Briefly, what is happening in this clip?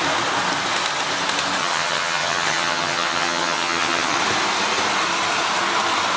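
Accurascale Class 92 model locomotive running its train at about a third speed: a steady rolling rattle of the coach and wagon wheels on the track. The locomotive's motor itself is quiet, running smoothly after its decoder's back-EMF was set up.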